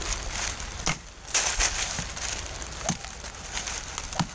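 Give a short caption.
Machete chopping into dry soil at the base of a bamboo shoot to cut it out: about eight sharp chops, irregularly spaced.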